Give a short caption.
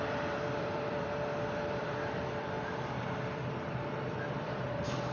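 Steady industrial machine hum from the packaging plant: a constant drone with an unchanging mid-pitched whine over it, holding level throughout.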